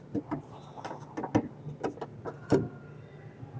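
Lid of a metal can being pried open with a screwdriver-like tool: faint, irregular metallic clicks and small knocks as the lid works loose, with a few sharper clicks in the second half.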